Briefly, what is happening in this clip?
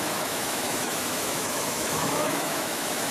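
Concept2 indoor rowing machine's air-resistance flywheel whirring steadily.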